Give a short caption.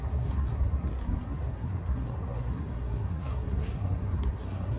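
Hose spraying rinse water over a yacht's fibreglass deck and bow, with splashing and dripping, over a steady low rumble.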